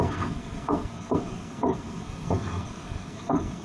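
Kitchen knife slicing small tomatoes and knocking onto a wooden chopping board, about seven sharp knocks at uneven intervals. The board is bowed and rocks under the blade.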